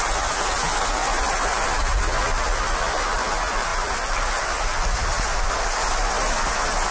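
Steady, even hiss of surf washing on a beach, with a faint low rumble underneath.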